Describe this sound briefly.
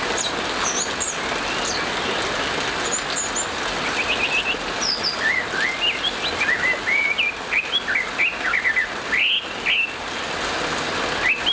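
Orange-headed thrush singing in repeated clusters of quick, sweeping whistled notes over a steady hiss of rain.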